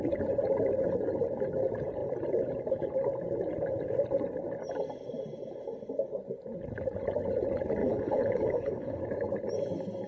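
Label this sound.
exhaled bubbles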